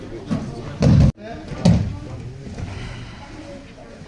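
Two thumps: a loud one about a second in that cuts off abruptly, and a second sharp one just under a second later that dies away.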